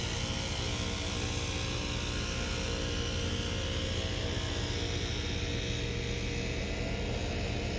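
Exmark Vantage stand-on mower engine running steadily while the mower is driven up a ramp into an enclosed trailer.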